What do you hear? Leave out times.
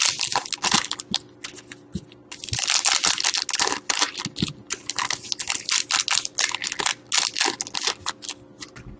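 Scissors snipping and the foil wrappers of Panini Certified hockey card packs crinkling and tearing as the packs are cut and pulled open, in a run of short rustling bursts.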